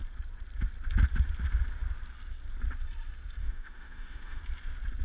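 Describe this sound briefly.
Mountain bike ridden fast over dirt singletrack, heard from a camera mounted on the bike: a steady low wind rumble on the microphone, with frequent knocks and rattles as the bike goes over bumps.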